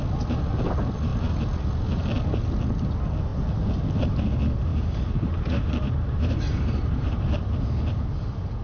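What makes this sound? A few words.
wind noise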